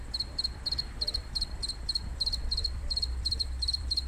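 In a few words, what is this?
cricket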